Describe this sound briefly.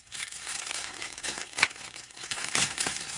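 Clear plastic kit bag crinkling and rustling as long plastic model parts are worked out of it.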